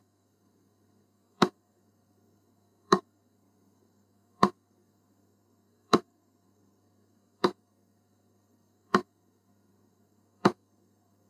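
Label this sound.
metronome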